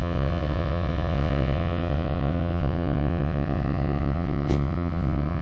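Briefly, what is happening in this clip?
Police helicopter circling overhead.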